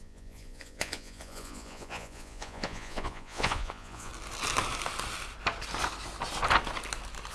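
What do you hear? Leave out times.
Plastic cover film of a diamond painting canvas being peeled back from the sticky canvas and handled.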